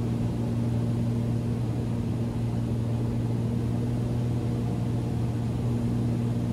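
Cessna Turbo 206's engine and propeller droning steadily in flight, heard in the cockpit as an even low hum.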